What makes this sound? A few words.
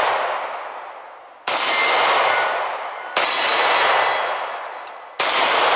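pistol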